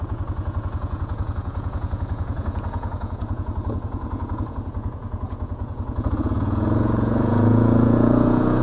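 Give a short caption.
Arctic Cat 700 ATV's single-cylinder four-stroke engine idling with an even low pulsing.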